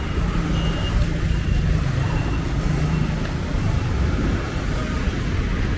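Town street traffic: vehicle engines running and passing, over a steady low rumble, with a few faint short high tones.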